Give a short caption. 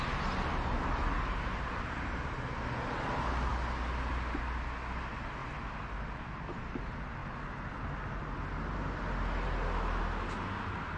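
Street ambience.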